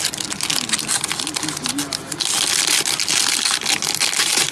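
Foil trading-card pack crinkling in the hands as it is turned over and torn open.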